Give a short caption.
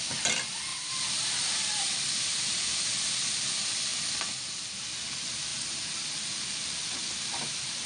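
Minced pork sizzling in oil in a wok, with a spatula scraping and knocking against the pan as it is stirred.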